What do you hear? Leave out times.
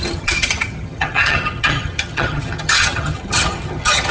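Socket ratchet clicking as it backs out an already-loosened 17 mm brake caliper bracket bolt. A few scattered clicks come first.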